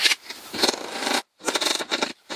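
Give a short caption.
Aviation tin snips cutting vinyl J-channel trim: a quick run of sharp snips and clicks, with the plastic strip being handled between cuts.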